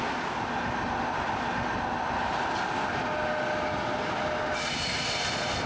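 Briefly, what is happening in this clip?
Sea surf washing on a shingle beach, with some wind on the microphone, as a locomotive-hauled passenger train approaches on the seafront line.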